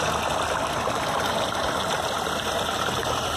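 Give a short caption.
Flowing water rushing: a steady, even noise that holds at the same level throughout.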